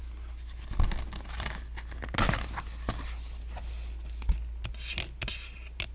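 Plastic DVD case being handled and opened: a click about half a second in, then a louder sharp snap about two seconds in as the case comes open, followed by light rustling and a few smaller clicks and taps.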